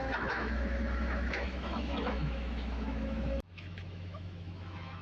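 Tracked excavator's diesel engine running close by, a heavy low rumble with clanks and knocks from the machine at work. About three and a half seconds in it cuts off abruptly to a quieter, steady low hum.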